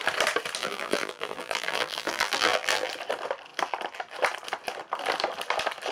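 Plastic packaging being handled and crumpled: continuous crinkling and crackling with many sharp little clicks.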